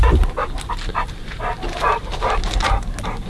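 A dog panting in quick, irregular breaths.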